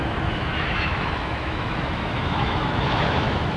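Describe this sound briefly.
Aircraft engines running as a plane passes: a steady rumble with a faint whine that slowly falls in pitch.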